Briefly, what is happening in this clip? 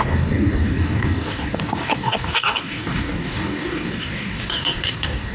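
Knife tapping and cutting on a plastic chopping board as ginger, garlic and green chillies are chopped, with crickets chirping steadily.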